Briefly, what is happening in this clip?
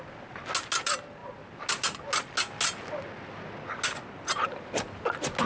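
Rapier blades clashing in a sword fight: sharp metallic clinks in quick bursts of three to five, with short pauses between, some strikes ringing briefly.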